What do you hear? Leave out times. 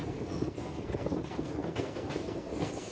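DEMU (diesel-electric multiple unit) passenger train running along the line, its wheels clacking over the rail joints, heard from an open coach window. Faint, brief wheel squeals come a couple of times.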